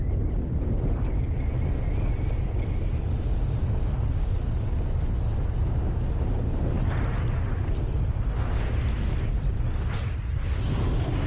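Wind buffeting a helmet camera's microphone during flight under an open parachute canopy: a heavy, steady low rumble with hiss above it. Louder hissing gusts come near the end.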